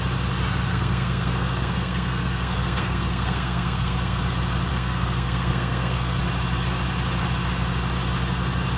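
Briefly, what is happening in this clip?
Front-end-loader farm tractor's diesel engine running steadily with a low hum.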